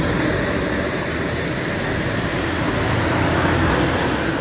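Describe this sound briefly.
Yellow Berlin tram running along the street: a rumble of wheels on rail.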